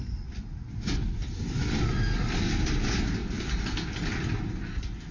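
A sectional overhead garage door rolling open, rattling and clattering in its tracks for about three and a half seconds after a sharp clack about a second in. Wind rumbles on the microphone throughout.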